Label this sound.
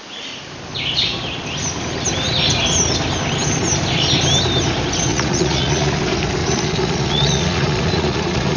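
boat engine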